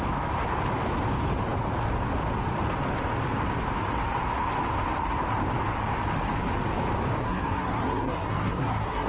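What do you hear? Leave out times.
Steady riding noise from a bicycle on a city street, with tyres rolling on asphalt, wind on the microphone, a constant hum and car traffic.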